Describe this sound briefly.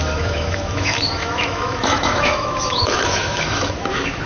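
A metal ladle stirs soup in a metal pot, clinking sharply against it.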